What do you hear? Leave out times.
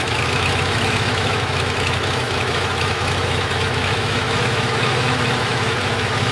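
Homemade tractor's engine idling steadily.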